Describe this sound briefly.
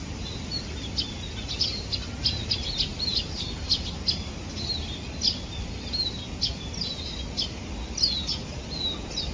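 A flock of scaly-breasted munias calling: many short, high chirps overlapping continuously, over a low background rumble.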